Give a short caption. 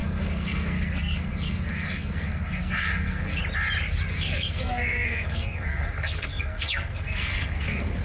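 Birds chirping and calling in the surrounding trees.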